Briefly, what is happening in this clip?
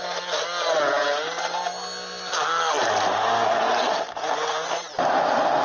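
Hand-held immersion blender pureeing chopped tomatoes in a glass measuring cup.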